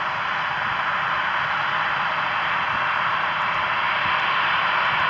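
Boeing 737-800's twin CFM56 turbofan engines running at taxi power as the jet turns close by: a steady jet hiss that grows slightly louder.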